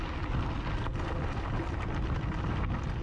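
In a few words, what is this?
wind noise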